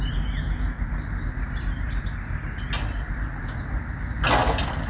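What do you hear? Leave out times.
Outdoor ambience.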